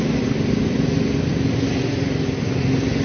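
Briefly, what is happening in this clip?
A motor running at a steady speed, a constant low drone with no change in pitch.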